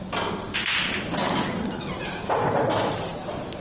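An English pool shot: the cue tip strikes the cue ball, then a few separate knocks as the balls collide with each other and the cushions over the first three seconds.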